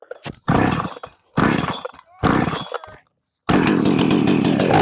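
New West 628 two-stroke petrol chainsaw being pull-started: three short bursts as the engine fires briefly on successive pulls, then it catches about three and a half seconds in and keeps running.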